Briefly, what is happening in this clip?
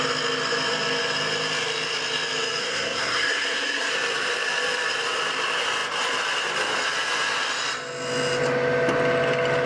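A lathe duplicator's cutter shaving a spinning walnut blank as it follows the template from the center outward, over the steady hum of the lathe.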